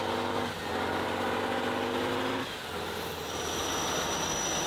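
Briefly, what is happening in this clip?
Heavy off-road trial truck's diesel engine revving and labouring.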